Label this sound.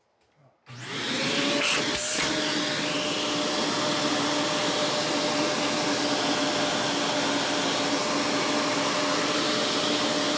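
vacuum cleaner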